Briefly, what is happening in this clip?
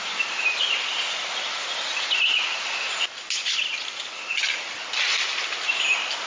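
Small fire of dry sticks burning, crackling and popping rapidly.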